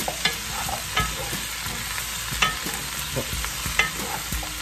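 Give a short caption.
Wooden spoon stirring chunks of kabocha squash and potatoes in a pot over high heat: irregular clacks of spoon and vegetable pieces against the pot over a steady sizzle.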